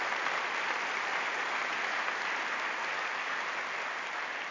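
Audience applauding, a steady clapping that dies away near the end.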